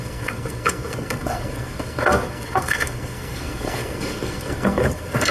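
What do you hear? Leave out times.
Metal clicks and knocks as the timing cover is worked off the front of a Ford 5.4-litre three-valve engine: a few sharp knocks spread apart.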